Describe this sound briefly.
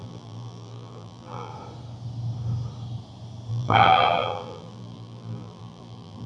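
A person breathing out hard through the mouth while catching his breath after a brisk walk.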